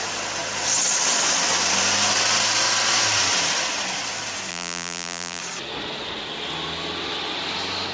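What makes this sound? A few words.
car engine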